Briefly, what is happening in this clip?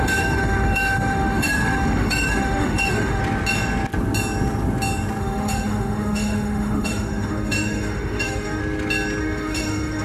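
Southern Pacific 3100 diesel locomotive passing with its engine running.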